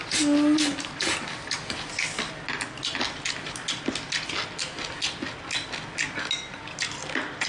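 Close-up eating sounds: a steady run of short, sharp chewing smacks and chopstick clicks on porcelain bowls, about three a second.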